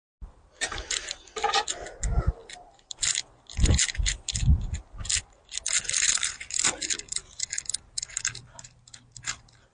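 A run of crunchy scrapes, clicks and rustles with a few dull thumps, from a shovel and loose garden soil being handled as soil is worked in around a newly planted tree.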